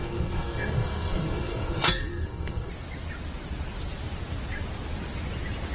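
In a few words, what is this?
air rifle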